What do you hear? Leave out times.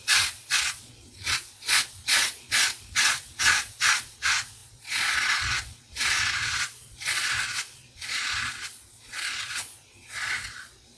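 Merkur 34C double-edge safety razor with a Voskhod blade cutting through two days' stubble under lather.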